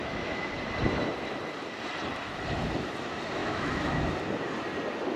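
Engines of an easyJet Airbus A320-family jet airliner on final approach and flare, a steady jet noise with a faint high whine running through it and a few low rumbling swells.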